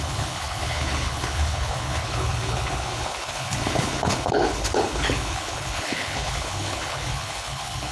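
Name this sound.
steel bowl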